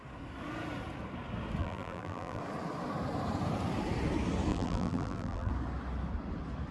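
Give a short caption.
A car passing along the road.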